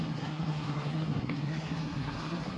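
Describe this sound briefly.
Steady low hum of an idling boat engine over the wash of sea water, with a few faint clicks.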